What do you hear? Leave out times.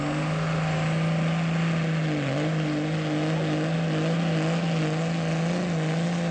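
Diesel pickup truck engine held at high, steady revs under full load as it pulls a weight-transfer sled.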